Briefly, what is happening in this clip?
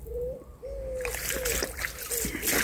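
Footsteps wading through a shallow, gravel-bottomed stream, each step splashing and sloshing the water.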